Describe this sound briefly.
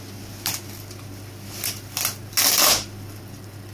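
Hook-and-loop (Velcro) strap on the neck collar of a fabric sack being pulled open and pressed shut: short rasping rips.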